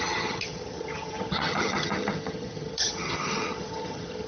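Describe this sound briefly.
Stainless steel Leatherman Bond multitool being folded shut by hand: sharp metallic clicks and snaps of its handles and folding tools.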